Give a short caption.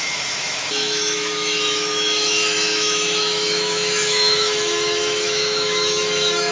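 Power tools working wood in short edited clips. A motor whine sags and recovers in pitch under load.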